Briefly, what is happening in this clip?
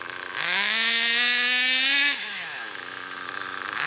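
Small two-stroke nitro glow engine of an OFNA Ultra LX Comp 1/8-scale RC buggy, revved up and down in repeated bursts as the car is driven, its pitch climbing and falling with each burst.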